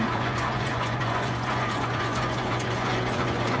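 Overhead line shafts and flat-belt pulleys running steadily, a constant low hum with a whirring spread above it and faint scattered ticks from the belts and pulleys.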